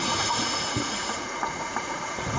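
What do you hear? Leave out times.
Scuba diver breathing through a regulator underwater.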